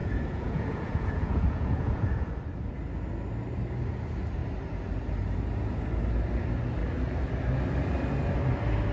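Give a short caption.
City buses and other road traffic passing.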